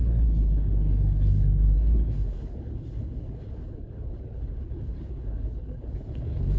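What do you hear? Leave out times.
Vehicle cabin rumble while driving off-road over desert sand.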